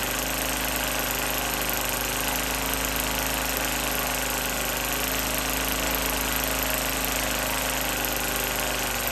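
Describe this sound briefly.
Morton M5 five-cylinder four-stroke scale model radial engine running steadily with its wooden propeller turning.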